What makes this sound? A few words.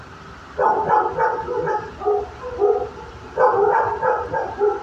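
dog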